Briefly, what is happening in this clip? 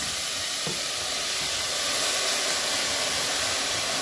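Rice sizzling in a hot stainless-steel pot as it is sautéed and stirred with a wooden spoon, the spoon knocking now and then against the pot.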